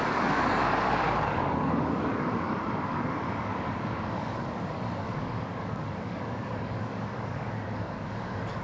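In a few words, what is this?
traffic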